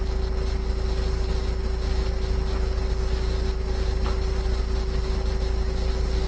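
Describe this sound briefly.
Steady low rumble with a constant humming tone, unchanging throughout.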